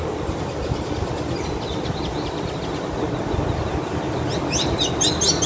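A bird chirping: a quick run of about eight sharp, high chirps about four and a half seconds in, over a steady low outdoor rumble.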